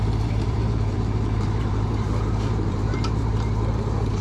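LF 16-TS fire engine's engine running at a steady speed, a constant low hum. A few faint light knocks sound over it.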